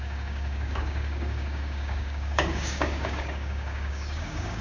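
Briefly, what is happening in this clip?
Front-loader garbage truck's diesel engine running steadily at low revs, with scattered clanks, knocks and short air hisses from its working gear several times.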